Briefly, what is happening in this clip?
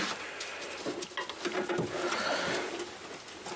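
12mm spanner working a seized drop-link top nut while mole grips hold the link: scattered metallic clinks and knocks with bursts of scraping and rubbing as the spanner turns and shifts. The link's stud is spinning in the mole grips instead of the nut coming undone.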